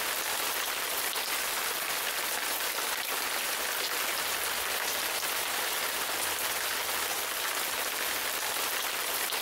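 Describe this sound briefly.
Steady rain falling: a soft, even hiss with occasional louder drop taps.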